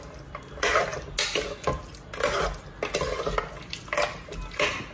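A metal ladle stirring thick mutton curry in a pressure cooker pot, scraping and knocking against the pot's metal side in about six irregular strokes roughly a second apart.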